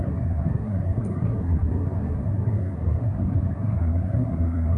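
Steady low rumble and hum of background room noise, with a faint click about a second in.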